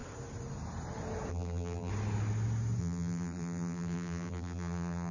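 Road traffic: a motor vehicle's engine hum swells to its loudest about one and a half to two and a half seconds in, its pitch stepping up a few times, then cuts off suddenly near the end.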